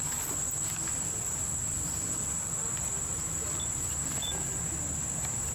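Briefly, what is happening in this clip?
Steady high-pitched insect drone.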